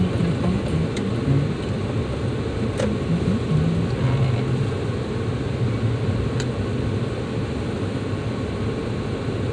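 Car interior noise: a steady low rumble of the engine and tyres with the climate fan blowing, as the car rolls slowly, with a couple of light clicks.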